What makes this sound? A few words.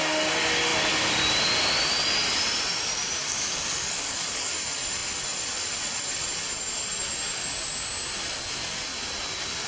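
rotary engine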